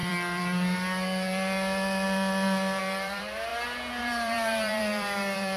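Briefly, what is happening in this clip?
Oscillating multi-tool buzzing as its plunge blade cuts through the fiberglass of a boat transom around the drain fitting. Its pitch rises and falls throughout.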